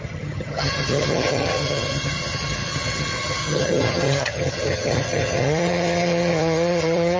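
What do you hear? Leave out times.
Forest Master electric log splitter running.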